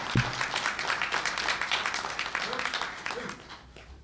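Audience applause, faint, thinning out and dying away just before the end, with a single sharp thump about a third of a second in and a few faint voices late in the applause.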